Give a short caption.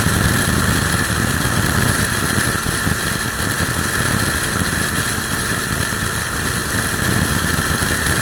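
Strong gusty wind buffeting the microphone of a motorcycle at expressway speed.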